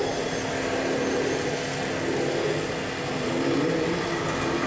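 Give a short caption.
Automatic bobbin winding machine running with a steady mechanical hum and whirr.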